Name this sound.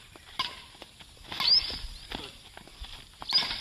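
badminton racket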